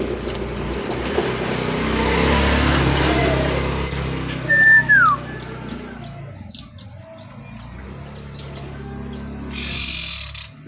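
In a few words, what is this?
common iora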